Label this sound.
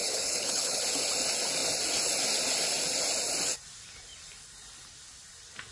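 ambient hiss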